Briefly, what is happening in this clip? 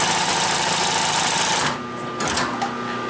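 Consew 744R-30 walking-foot (triple-feed) industrial sewing machine stitching through thick folded webbing.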